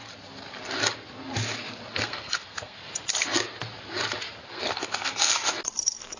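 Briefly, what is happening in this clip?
Close-miked biting and chewing of soft white ice and freezer frost: many crisp crunches in quick, irregular succession, with scraping and crackling.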